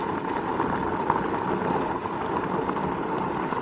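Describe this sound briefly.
Onewheel XR rolling over a gravel dirt trail: the tyre crunching steadily on grit and pebbles over a steady hum from the hub motor, with an occasional sharp tick from a stone.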